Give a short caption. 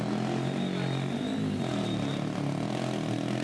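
Yamaha R15 V3 motorcycle's single-cylinder engine running loud through an aftermarket Daytona exhaust as the bike rides past.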